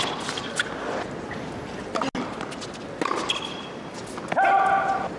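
Tennis balls struck by rackets on a hard court, making sharp pops every second or so, with a brief squeak of shoes near the middle. The loudest thing is a short loud cry about four and a half seconds in.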